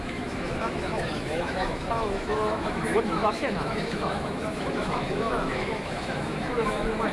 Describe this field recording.
From the subway underground passage into, After many underground shopping street, Enter the subway station, The crowd, Binaural recording, Zoom H6+ Soundman OKM II